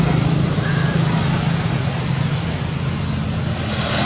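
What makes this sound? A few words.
engine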